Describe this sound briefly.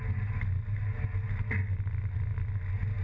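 An engine running steadily, a loud low drone that holds an even level throughout.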